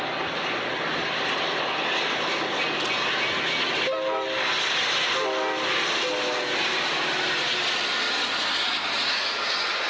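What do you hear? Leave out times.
Amtrak passenger train of Superliner cars rushing past at speed, a steady roar of wheels and air.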